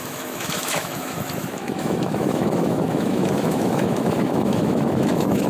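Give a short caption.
Wind rushing over the microphone of a camera carried on a moving bicycle, with a few short knocks from the bike.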